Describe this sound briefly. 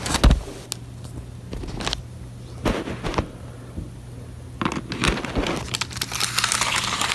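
Handling noise while unpacking a model locomotive.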